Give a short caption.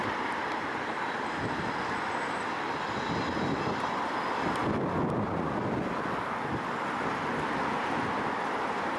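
ČKD ChME3T shunting diesel locomotive's six-cylinder engine running as the locomotive travels light, over steady city road traffic noise.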